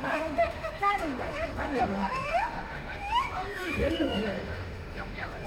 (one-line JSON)
{"title": "Taipei City Hakka Cultural Park - storyteller", "date": "2013-10-20 15:25:00", "description": "A very old age, old people use Hakka, Facing the crowd talking story, Binaural recordings, Sony PCM D50 + Soundman OKM II", "latitude": "25.02", "longitude": "121.53", "altitude": "12", "timezone": "Asia/Taipei"}